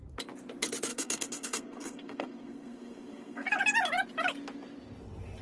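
A steady low hum, with a burst of rapid clicking about half a second in and a short wavering high-pitched cry near three and a half seconds in.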